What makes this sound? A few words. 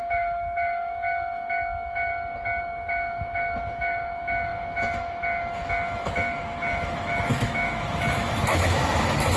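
train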